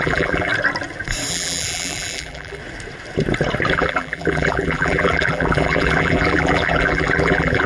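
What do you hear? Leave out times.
Scuba diver breathing through a regulator, heard underwater. Each breath starts with a short hiss from the demand valve on the inhale.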